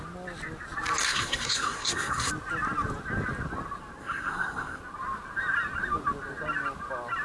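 A flock of greater white-fronted geese calling, a continuous high-pitched chatter of overlapping calls. A few sharp knocks come about one and a half seconds in.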